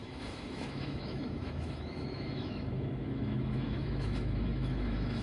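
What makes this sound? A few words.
scissors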